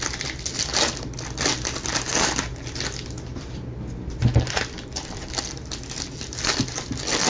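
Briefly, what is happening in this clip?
Foil packs of 2018 Bowman Jumbo baseball cards crinkling and rustling as they are pulled from their cardboard box and handled.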